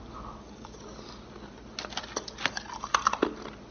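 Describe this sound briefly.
Crushed ice being chewed close to the microphone: bursts of crisp, crackling crunches, a mouthful at a time, with short pauses in between.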